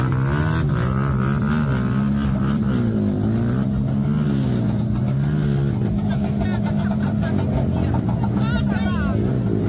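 Motorcycle engine revving repeatedly, its pitch swelling and falling about once a second, over a crowd's voices.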